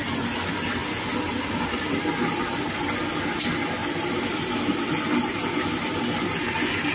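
Water running steadily, an even rush that goes on without a break.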